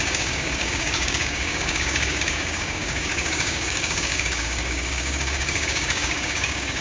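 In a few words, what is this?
engine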